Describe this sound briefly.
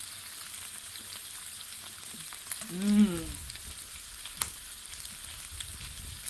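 Pork belly slices sizzling on a hot pan: a steady hiss. A few short hummed vocal sounds from the eater come over it, and there is one sharp click.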